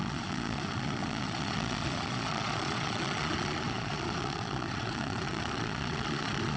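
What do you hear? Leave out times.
Aircraft radial engine idling on the ground just after start-up, a steady loud propeller-driven engine note that holds even throughout.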